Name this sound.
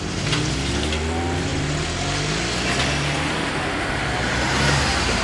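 car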